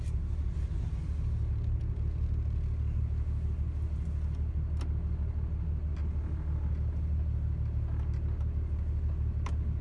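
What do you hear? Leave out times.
Vehicle engine and road noise heard from inside the cabin.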